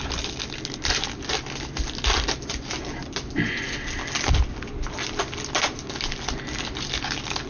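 Foil wrapper of a Prizm football card pack crinkling and tearing as it is opened by hand and the cards are worked out, with irregular sharp crackles throughout.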